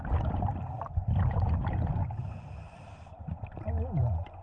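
Scuba diver breathing through a regulator underwater: a long exhale of rumbling, gurgling bubbles, then about a second of hissing inhale, and a short falling tone near the end.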